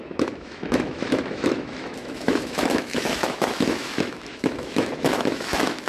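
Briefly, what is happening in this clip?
Fireworks going off in a dense, unbroken barrage: many overlapping bangs and crackles, one after another.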